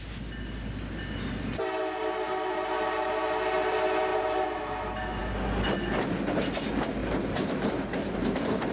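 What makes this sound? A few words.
train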